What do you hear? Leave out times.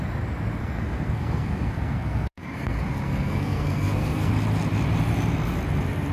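Steady road traffic from the nearby streets and overpass, a continuous low rumble of passing cars.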